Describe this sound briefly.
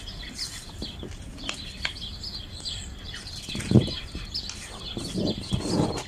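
Sheet of paper being folded and creased by hand: faint rustles, scrapes and crackles as fingers press the folds. Faint chirps, like birds, sound now and then in the background.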